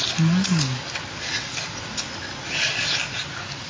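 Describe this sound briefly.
Mouth sounds of two people eating cooked eel with their fingers: repeated lip-smacking clicks and chewing.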